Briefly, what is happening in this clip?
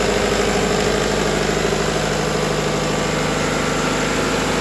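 Yanmar 4TNV98T four-cylinder turbo diesel engine of a 45 kVA generator set running at a steady speed.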